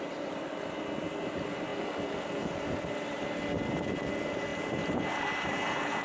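Motorboat engine running steadily out on the water, a continuous hum of several steady tones.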